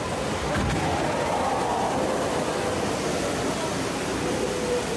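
Floodwater pouring and splashing down into a shop, a steady loud rush of water, with a knock about a second in.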